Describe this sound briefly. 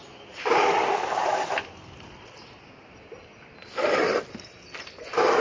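Three short bursts of water spray from a garden hose nozzle.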